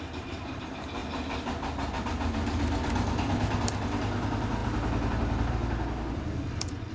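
Low, steady engine rumble that builds up about two seconds in and eases off near the end, with two sharp clicks, one about four seconds in and one near the end.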